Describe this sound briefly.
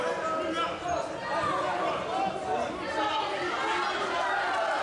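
Spectators in a large hall chattering and shouting, many voices overlapping without a break.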